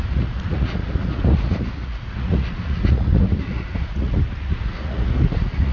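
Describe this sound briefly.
High wind buffeting the microphone, an uneven low rumble that rises and falls with the gusts.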